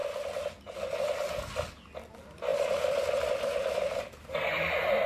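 Battery-powered toy AK-47-style machine gun firing: a fast buzzing rattle in repeated bursts of one to two seconds, four in all, with short breaks between them.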